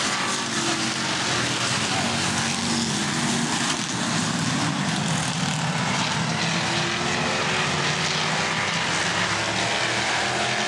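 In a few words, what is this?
race cars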